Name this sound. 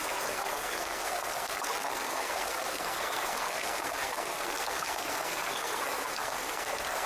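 stream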